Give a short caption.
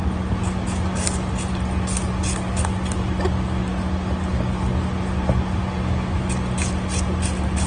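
Domestic rabbit chewing cut apple and lettuce.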